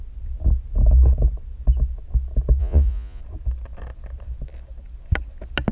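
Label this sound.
camera housing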